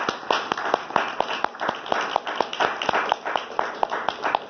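A small audience clapping, with individual sharp claps standing out over the rest.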